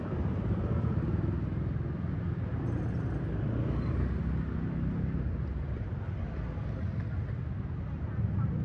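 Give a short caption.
Street ambience of motor scooters and cars riding past with a steady low engine rumble, and passers-by talking in the background.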